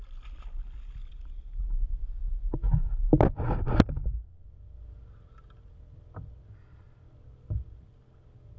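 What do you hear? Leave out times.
Water splashing and sloshing against a kayak hull.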